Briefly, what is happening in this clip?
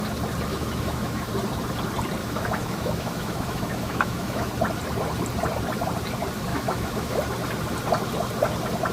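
Aquarium water trickling and dripping over a steady low hum, with scattered small clicks.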